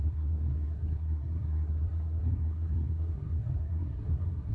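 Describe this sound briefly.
Low, steady rumble of a car on the move: road and wind noise heard from inside the cabin.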